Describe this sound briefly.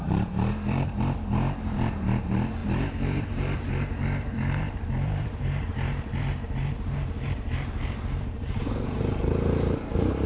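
ATV engine working hard on a slippery climb, its sound surging and falling in rapid pulses as the tyres spin.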